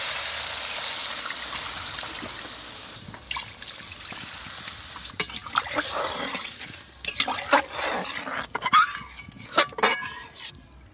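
Potatoes and mutton fat in masala sizzling in a hot metal karahi as water is poured in, the sizzle loud at first and dying away over about four seconds. Then a metal ladle stirs the watery curry, with scattered clinks and splashes against the pan.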